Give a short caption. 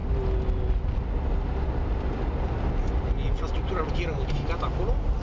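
Car cabin noise while driving slowly: a steady low engine and road rumble heard from inside the car.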